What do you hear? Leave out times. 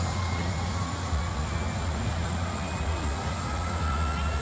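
Medical helicopter running on the ground with its turbine engines spooling up.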